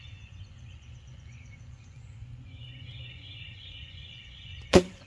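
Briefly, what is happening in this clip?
A longbow shooting a wooden arrow.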